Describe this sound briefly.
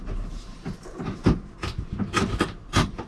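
Frosted plastic folding shower-door panels being pushed and folded along their rail, making a series of clicks and knocks.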